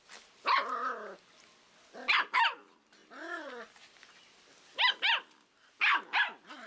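Seven-week-old puppies barking in short, high yaps, mostly in pairs, as they play-fight, with a longer rising-and-falling growl about halfway through.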